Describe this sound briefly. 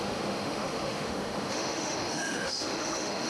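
Crickets chirping faintly in the night air.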